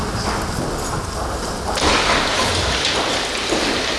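Irregular clicking and footsteps over courtroom room noise, a dense patter of small knocks as people move about.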